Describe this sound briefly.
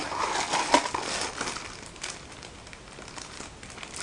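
Clear plastic bag around a power adapter crinkling as it is handled and drawn out of a small cardboard box.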